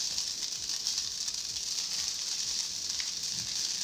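Rice noodles sizzling in hot oil in a non-stick frying pan on a high heat: a steady crackling hiss.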